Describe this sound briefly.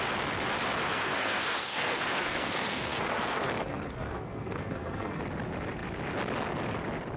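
Heavy wind buffeting on the microphone of a camera mounted on a moving 2008 Subaru Impreza WRX STI.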